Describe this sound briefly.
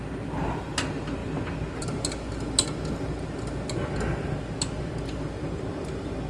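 A 10 mm ratchet wrench clicking as it turns down a lower alternator mounting bolt: faint, scattered clicks at uneven spacing, a few close together now and then.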